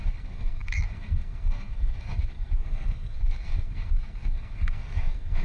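Wind buffeting the microphone of a camera riding along on a bicycle: a gusty, uneven low rumble, with a few faint short ticks above it.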